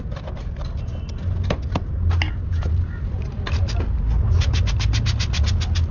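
Plastic trigger spray bottle pumped rapidly, from about three seconds in, in quick hissing squirts about six a second, misting water onto freshly potted soil. Before that, a hand trowel makes scattered scrapes and taps in the soil, over a steady low hum.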